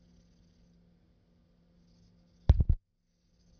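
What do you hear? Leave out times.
Rust being scrubbed off a steel sword blade by hand.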